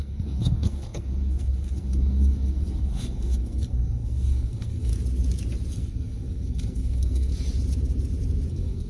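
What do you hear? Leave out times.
Car driving slowly, heard from inside the cabin: a steady low rumble of engine and tyres, with scattered light ticks and rattles.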